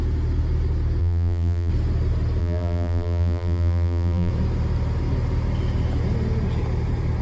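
Volkswagen Amarok's 3.0-litre V6 TDI diesel engine idling with a steady low hum, heard from inside the cabin.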